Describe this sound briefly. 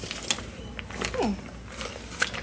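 Handling noise: scattered clicks and rustles as items and the camera are handled.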